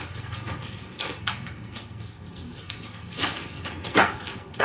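Large paper chart rustling and crackling in several short bursts as it is handled and pulled off a stack of charts on the wall.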